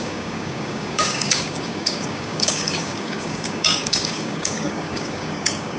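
Metal spoon and fork clinking and scraping against a glazed ceramic bowl while eating. Irregular sharp clinks, about nine in all, the loudest about a second in and about halfway through.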